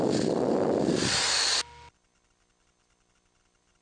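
A rush of hissing noise over the headset intercom for just under two seconds. It drops to a faint hum and then cuts off suddenly to silence.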